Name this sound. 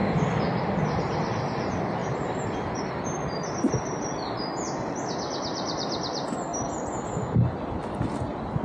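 vehicle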